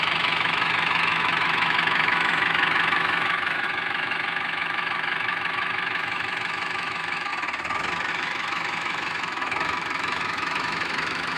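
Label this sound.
tractor engine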